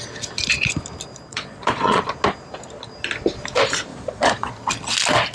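Battery charger's jump-lead clamps being unclipped and their leads handled: scattered clicks and rattles, with a louder clatter just before the end.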